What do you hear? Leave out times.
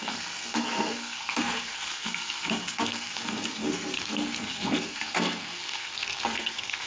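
Sliced garlic sizzling in hot canola oil in a frying pan.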